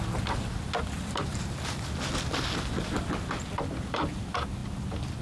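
Chickens' feet tapping on a wooden coop ramp as they walk out of the coop: a scatter of quiet, sharp, irregular ticks, bunched together between about a half and four and a half seconds in.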